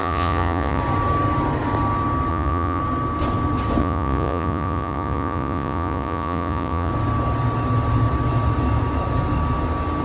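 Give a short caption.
KONE MonoSpace machine-room-less traction lift travelling upward at its rated 1.75 m/s, heard from inside the car. It gives a steady running hum with a constant high whine.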